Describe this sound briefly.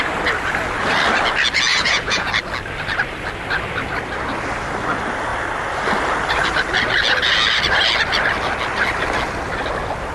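A flock of gulls calling over gently breaking surf, many short overlapping cries that thicken into busier bursts several times as the birds crowd in to be fed.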